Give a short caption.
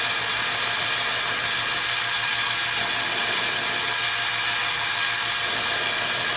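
Sieg X2 mini milling machine running with an end mill cutting a small metal part, a high machine whine.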